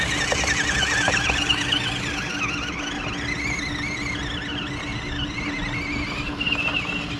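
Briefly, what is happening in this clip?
Small 1/24-scale RC rock crawler's electric motor and gearbox whining.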